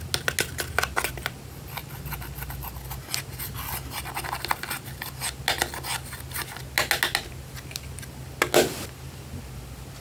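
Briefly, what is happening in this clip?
A tool scratching and scraping pressed eyeshadow out of a plastic palette, in several short bouts of scratchy clicks and taps.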